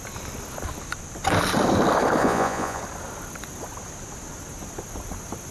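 A sudden sharp splash about one and a half seconds in, then about a second and a half of churning water: a very large fish bolting at the surface of the creek.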